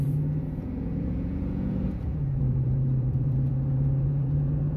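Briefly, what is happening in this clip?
A warmed-up 2005 GMC Sierra 1500's 5.3-litre V8 pulling the truck under way.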